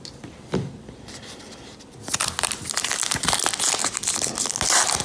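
A 2018 Donruss baseball card pack's foil wrapper being torn open and crinkled by hand. The crackling starts about two seconds in and keeps going in quick, sharp bursts.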